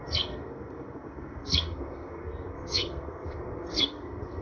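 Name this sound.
bird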